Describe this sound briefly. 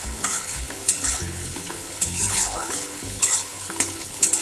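A wooden spatula stirring and scraping a thick spice paste that sizzles and bubbles in oil in a metal kadai, with repeated scrapes against the pan. The masala is being fried down (koshano) until it is cooked.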